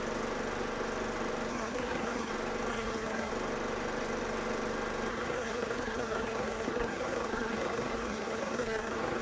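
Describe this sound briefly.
A steady mechanical hum made up of several fixed tones over a constant hiss, unchanging in pitch and loudness throughout.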